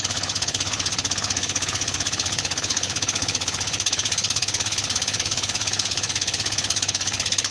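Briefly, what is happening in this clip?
Outrigger boat's engine running steadily at cruising speed, a loud, even drone with a fast pulse, heard from on board.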